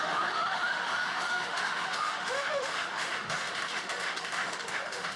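Audience applauding a stand-up comedian's punchline: a dense, steady wash of clapping that starts suddenly, with a few voices mixed in.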